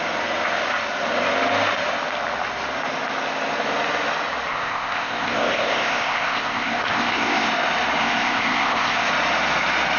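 A 4x4 vehicle's engine running at low speed on a dirt trail, with a steady rushing noise and a few sharp clicks, the clearest about six and a half seconds in.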